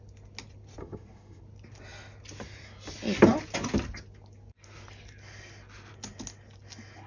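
Kitchen scissors snipping the fins off a whole hilsa fish: a scattering of small sharp clicks. About halfway through comes one louder knock and rustle as the fish is turned over on the chopping board.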